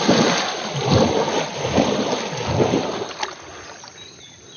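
Water splashed hard by hand in a shallow muddy pool: a run of irregular sloshing splashes that dies down after about three seconds.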